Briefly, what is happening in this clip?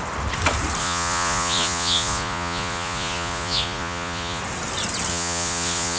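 Summer garden ambience: a steady high hiss of insects with scattered short bird chirps and a couple of faint knocks.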